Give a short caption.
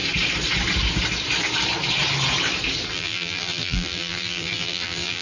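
Serrated kitchen knife sawing through a green apple, a scratchy crunching rasp, with several sharp knocks of the knife or apple against a bamboo cutting board.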